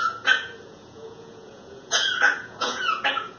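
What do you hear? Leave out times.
Pet parrot imitating a human cough.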